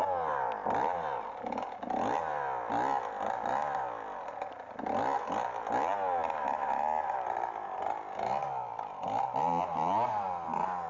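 Enduro motorcycle engine revved in repeated short bursts of throttle, its pitch rising and falling about once a second, with scattered knocks.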